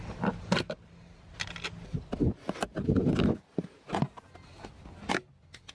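Plastic trim covers over a pickup's seat-track bolts being popped up and handled: a handful of sharp plastic clicks and knocks, with a short rustle about three seconds in.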